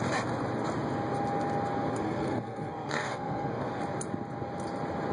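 Bernese mountain dog licking snow off a stone ledge, a few short wet lapping clicks, the loudest about two and a half seconds in, over a steady hum of street noise.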